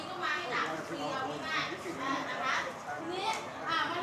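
People talking, with several voices overlapping.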